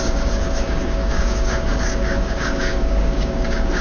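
Damp watercolor paintbrush brushing over watercolor paper in a run of short, soft strokes, blending out the edges of a painted shadow; the strokes thin out after about two and a half seconds.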